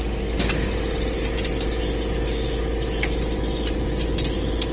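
A small motorcycle engine idling steadily, with a few light metallic ticks and taps over it.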